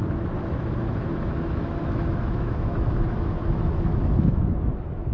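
A car running, heard from inside the cabin: a steady low rumble with a faint steady hum. The higher hiss drops away about four and a half seconds in.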